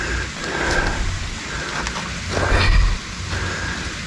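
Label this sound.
outdoor ambience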